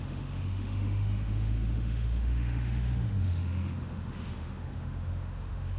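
A low, steady engine hum, like a motor vehicle running nearby. It grows louder about half a second in and shifts in pitch about three seconds in.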